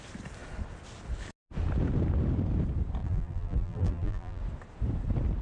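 Wind rushing over a GoPro action camera's microphone while a hardtail mountain bike rolls down a dirt trail, with a few short knocks over bumps. The sound cuts out completely for a moment about one and a half seconds in, then comes back louder.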